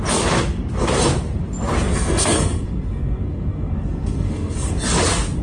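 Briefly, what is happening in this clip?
Karate gi swishing and snapping with fast strikes and blocks: four quick rushes of cloth.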